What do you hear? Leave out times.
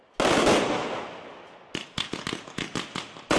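Professional fireworks display.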